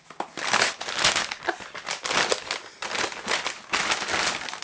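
Parcel packaging being handled and pulled open to get a book out: a dense, irregular run of rustling and crackling throughout.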